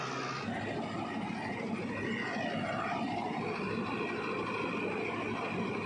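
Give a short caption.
Balkar B-525 tractor-mounted combine harvester running.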